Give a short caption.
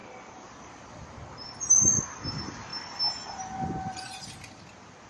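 Melbourne B2-class articulated tram passing close by on street track.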